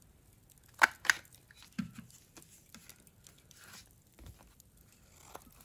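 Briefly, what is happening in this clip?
Paper being handled and cut with scissors: irregular rustling and crisp snips and clicks.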